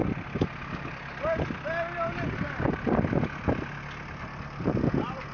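Diesel engine of a Case IH Farmall 45 compact tractor running at low revs with a steady low hum as the tractor pulls up and stops.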